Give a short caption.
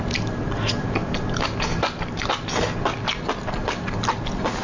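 A person chewing and biting food close to a clip-on microphone, with many short mouth clicks throughout. A faint steady hum sits underneath.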